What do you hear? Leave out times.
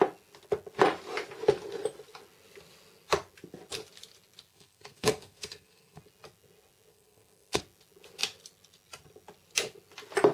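A knife cutting and scraping at the edge of a hole in a hollow plastic box, in irregular sharp clicks and short scrapes with quieter pauses. The hole is being widened by hand so that a rectangular switch will fit.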